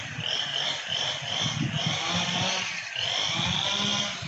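A chainsaw running, its high engine whine dipping and rising in pitch as it is revved, over a low, uneven rumble.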